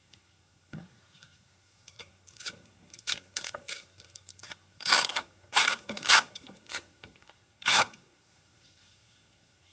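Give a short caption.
Butter knife scraping butter across crisp, dark toast.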